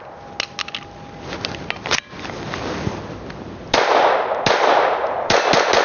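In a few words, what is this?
pistol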